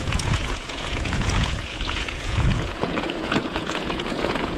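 Wind buffeting a GoPro action camera's microphone: low rumbling gusts with a crackling, rustling noise and scattered clicks.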